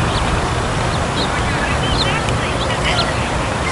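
Birds chirping faintly, short high calls scattered through, over a steady outdoor background noise with a low rumble.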